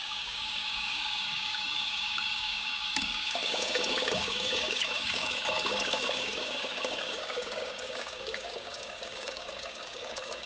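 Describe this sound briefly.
Toilet tank refilling: the ball-float fill valve hissing as water streams from the refill tube into the overflow pipe and splashes into the tank, because the water supply is not fully shut off.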